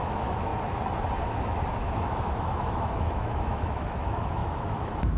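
2015 Volkswagen Touran driving at road speed: a steady low rumble of engine and tyre noise. About four and a half seconds in, the sound changes abruptly to a rougher, lower rumble.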